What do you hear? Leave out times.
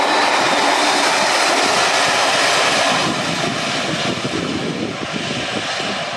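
NSW 44 class ALCO diesel-electric locomotive 4464 passing close with a passenger train.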